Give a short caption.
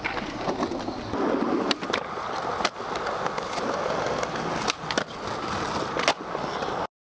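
Skateboard wheels rolling over pavement and wooden boards, a steady rumble broken by frequent sharp clacks of the board striking the ground.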